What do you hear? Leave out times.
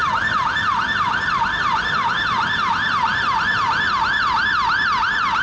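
Fire engine siren on a fast yelp.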